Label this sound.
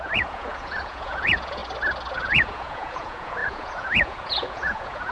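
animal calls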